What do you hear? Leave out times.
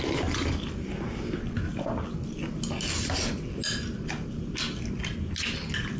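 Close-up eating sounds: many small clicks of chewing and lip smacks, and a spoon tapping on steel plates and a bowl, with a few louder slurps of soup.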